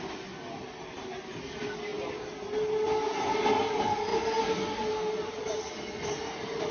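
Conventional EMU local train rolling past along the platform as it pulls out, its electric traction motors whining in a steady tone over the rumble of the wheels on the rails. The sound grows louder about two and a half seconds in.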